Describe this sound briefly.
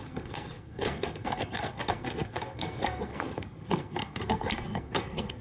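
Backpack being handled: irregular sharp clicks and knocks from its fittings.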